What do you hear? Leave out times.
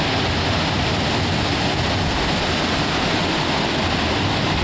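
Waterfall heard up close, near enough to throw spray: a steady, unbroken rush of falling water.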